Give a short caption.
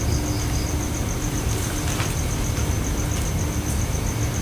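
A steady low hum that slowly grows louder, under a continuous high, rapidly pulsing trill like crickets.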